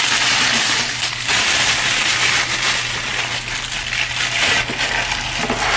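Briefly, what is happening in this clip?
Thin plastic bags crinkling and rustling as bagged cabbage kimchi is lifted out of a shopping bag and squeezed from its plastic bag into a glass container.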